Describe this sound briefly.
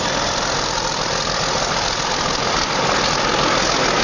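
Two Class 31 diesel locomotives, with English Electric V12 engines, working a train past at close range.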